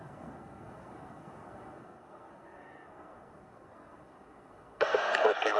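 Steady rumble of jet engines at the airfield heard from a distance, easing slightly after about two seconds. An air traffic control radio voice cuts in near the end.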